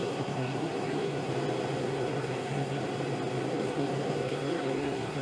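Lathe running with buffing wheels spinning on it while pen blanks are buffed: a steady, even hum and hiss.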